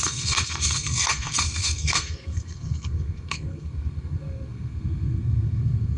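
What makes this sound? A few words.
air rifle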